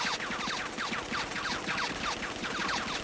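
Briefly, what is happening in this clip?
Rapid automatic gunfire from an action-film soundtrack: a dense, unbroken run of shots mixed with falling whines.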